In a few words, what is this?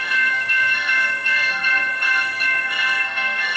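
train bell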